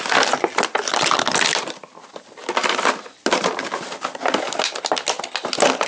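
Clear plastic blister packaging of an action figure being handled and crinkled, in irregular stretches of crackling with a short lull about two seconds in.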